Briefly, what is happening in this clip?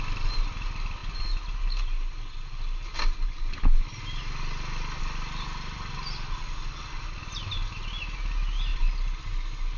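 Small motor scooter engine running steadily at low riding speed, heard from the rider's seat.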